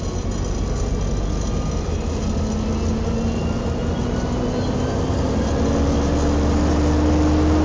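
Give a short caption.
Volvo B7TL bus's Voith automatic gearbox whining as the bus accelerates, heard from inside the bus.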